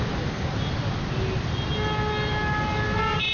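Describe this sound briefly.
Jammed road traffic: a steady din of idling engines, with car and motorbike horns honking.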